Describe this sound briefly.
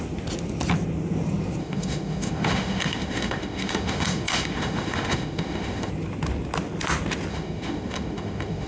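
Fingers tapping and handling plastic sticker packets in a compartmented plastic tray: scattered light clicks and crinkles.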